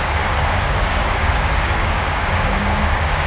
вулиця Олени Теліги, Київ, Украина - Voices birds & noises street in Kiev
Пение птиц, шум улицы
Kyiv, Ukraine, 5 September 2018, ~11:00